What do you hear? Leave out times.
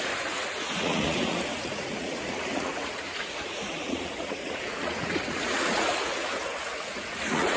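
Small waves breaking and washing up a flat sandy beach over a steady hiss of surf.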